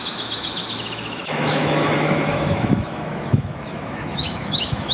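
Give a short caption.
Small birds chirping over faint outdoor background noise: many short, high chirps repeated throughout in quick runs.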